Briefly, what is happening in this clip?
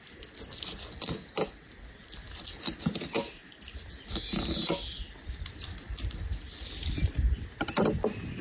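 Knife cutting and scraping through the scaly skin of a large raw fish: scratchy strokes with crackles and a few sharp clicks.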